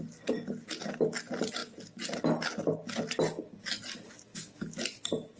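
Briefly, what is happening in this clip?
A utensil stirring buttermilk into biscuit dough in a mixing bowl: irregular scrapes and knocks against the bowl as the dough is mixed just until blended.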